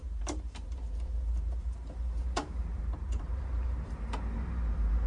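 An insulated screwdriver turning the small screw of a circuit breaker lock-off clip on an MCB, giving a handful of scattered small clicks over a steady low hum.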